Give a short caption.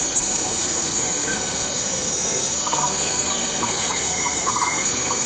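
Borneo rainforest ambience: a steady, high-pitched drone of cicadas.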